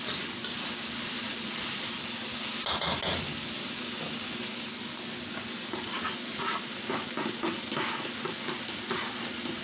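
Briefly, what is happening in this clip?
Cabbage and onion sizzling in a hot steel wok, stirred and tossed with a metal ladle that scrapes and ticks against the pan.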